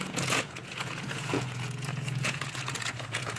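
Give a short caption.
Plastic wrapping crinkling and rustling as a rice cooker is handled and lifted out of its cardboard box.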